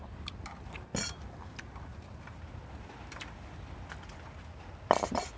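Chopsticks clicking and clinking against a grill plate and dishes in scattered light taps, with a louder clatter near the end.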